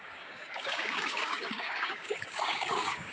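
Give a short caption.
River water sloshing and splashing around a man wading through the shallows with a cast net.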